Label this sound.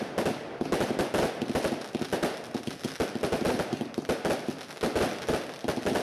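fireworks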